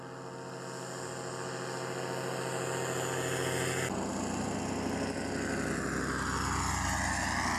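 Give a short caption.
Paramotor engine and propeller throttling up for takeoff.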